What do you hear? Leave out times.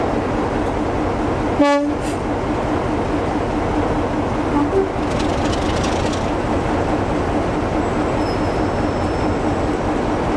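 BR Class 33 diesel locomotives.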